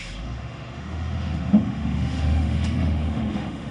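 Heavy tipper truck's diesel engine running and revving up about half a second in, with a short hiss at the very start and a single sharp knock a little before the middle.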